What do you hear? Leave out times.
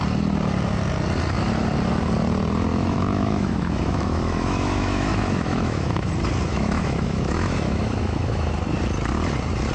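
Yamaha YFZ450R quad's single-cylinder four-stroke engine running at low speed on a tight trail, its pitch rising and falling as the throttle is worked. There are occasional knocks from the machine over rough ground.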